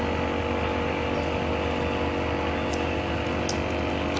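Vacuum LCD separator machine running with a steady, even electric hum. Three faint light clicks come in the last couple of seconds as fingers handle the phone screen on the plate.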